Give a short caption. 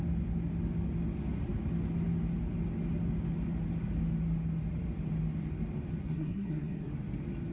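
Cabin noise of a Boeing 737-900ER heard from a seat over the wing as it taxis: a steady low rumble from the idling CFM56 engines and the rolling landing gear. A low hum comes and goes, and there are a few light knocks.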